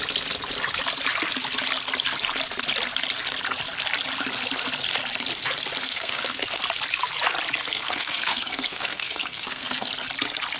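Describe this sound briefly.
Running water trickling and splashing steadily, a dense hiss of small crackles.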